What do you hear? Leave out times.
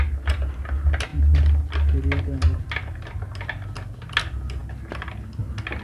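Irregular sharp clicks and clinks of hand tools and bolts against metal engine parts during work on a Yamaha engine, with a few patches of low rumble.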